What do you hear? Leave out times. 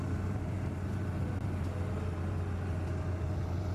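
Hitachi long-reach amphibious excavator's diesel engine running steadily with a deep hum, under load as the arm digs mud.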